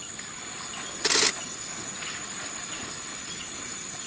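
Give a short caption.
Steady high-pitched insect chorus of rainforest crickets or cicadas. About nine short, sharp clicks cut through it at irregular intervals, some in close pairs.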